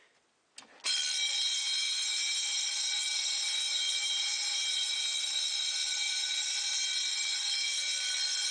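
Two electric Wheelock fire alarm bells, a 6-inch and a 10-inch, ringing together continuously, starting suddenly about half a second in just after a click.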